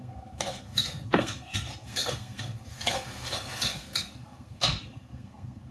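Metal spatula scraping and clanking against a wok while stirring: a quick run of strokes for about four seconds, starting about half a second in and ending with a sharp clank, the loudest of them.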